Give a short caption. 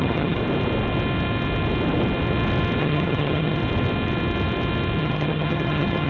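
Skywalker RC plane's motor and propeller running at a steady, unchanging pitch, with wind noise rushing over the onboard camera's microphone.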